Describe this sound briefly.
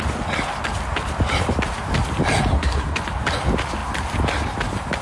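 Running footsteps crunching on a gravel path in a quick, even rhythm.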